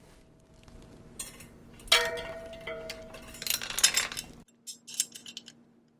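Metal SRAM bicycle chain clinking and rattling as it is handled and fed onto the sprockets, with a louder ringing clank about one and a half seconds in and another burst of clinks around four seconds, then a few lighter clicks near the end.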